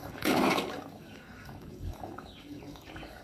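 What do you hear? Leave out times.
Chickpea curry being ladled from the pot onto a plate: soft liquid pouring and small clinks of the ladle.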